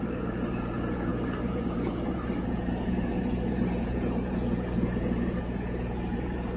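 Engine aboard a fishing boat running steadily: a low, even drone that holds the same pitch throughout.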